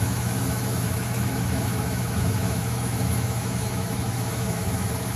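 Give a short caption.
Thin strips of sweet dough deep-frying in hot oil in a pan: steady sizzling and bubbling, over a low steady hum.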